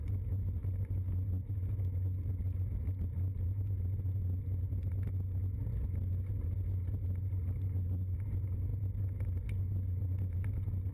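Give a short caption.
Steady, loud low rumble picked up by a seat-post-mounted GoPro Hero 2 in its waterproof housing as the bicycle rolls over wet pavement, with a few faint ticks scattered through.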